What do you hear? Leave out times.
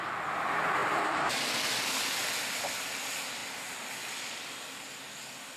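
Vehicles passing on a road.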